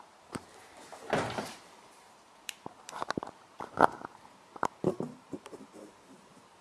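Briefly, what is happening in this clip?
Handling noises: irregular small clicks and light knocks.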